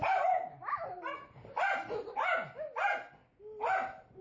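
A dog barking repeatedly, about eight or nine short, high-pitched barks in a row.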